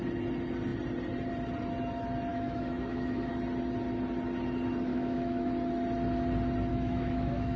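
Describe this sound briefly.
Helicopter cabin noise: the steady drone of the engine and rotor heard from inside.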